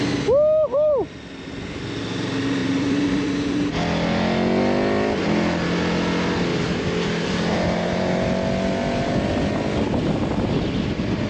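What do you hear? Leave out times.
KTM Super Adventure V-twin motorcycle engine accelerating.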